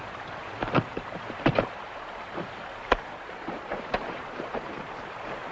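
Steady background hiss of outdoor ambience with a few soft, irregular clicks and knocks.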